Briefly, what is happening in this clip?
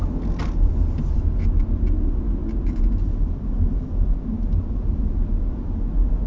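Inside the cabin of a 2021 Audi A4 Avant on the move: a steady low road and engine rumble whose pitch rises and eases a few times as the car speeds up and slows. A few faint clicks show up along the way.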